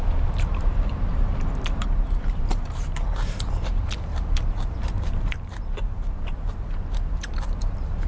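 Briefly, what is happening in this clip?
Close-miked chewing of a mouthful of beef noodle soup, a steady run of wet smacks and clicks from the mouth.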